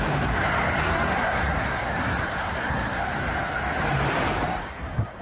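Amtrak Acela trainset passing a station platform at high speed: a steady rushing roar of wheels on rail and displaced air, loudest as the power car goes by at the start, with a second swell about four seconds in. It cuts off suddenly near the end.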